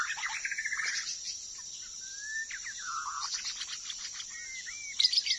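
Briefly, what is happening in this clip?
White-rumped shama singing a long, varied run of whistled, warbling and rattling phrases, over a steady high insect drone.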